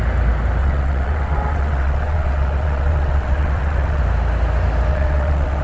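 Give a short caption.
Steady low rumble of a car's engine and tyres heard from inside the cabin while driving slowly.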